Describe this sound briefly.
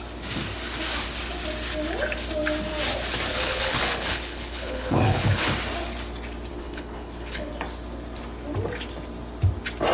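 Kitchen handling sounds: scattered clicks, taps and knocks as ingredients are added to a glass blender jar.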